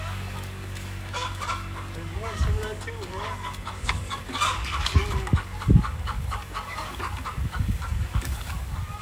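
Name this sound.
chicken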